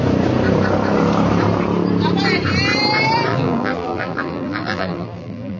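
Busy sidewalk street noise with people talking nearby, and a duck quacking.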